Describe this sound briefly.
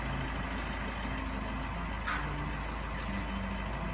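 Steady low rumble of an idling vehicle engine.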